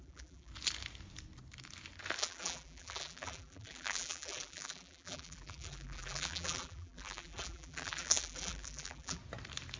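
Stretchy slime packed with foam beads (a 'popcorn crunch' slime) being stretched, squeezed and pressed by hand, giving dense, irregular crackling and crunching from the beads.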